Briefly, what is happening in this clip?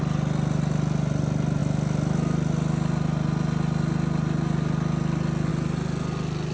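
Honda lawn mower's single-cylinder four-stroke engine running steadily, growing gradually fainter as the remote-controlled mower drives away.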